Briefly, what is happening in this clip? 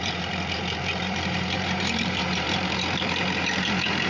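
Tractor diesel engine running steadily under load while pulling a rotary tiller through the soil. It grows louder.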